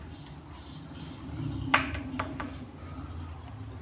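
Handling noise from a carbon fishing rod's butt section being turned in a gloved hand: three sharp clicks close together about two seconds in, over a low steady hum.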